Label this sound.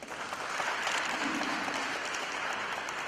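applause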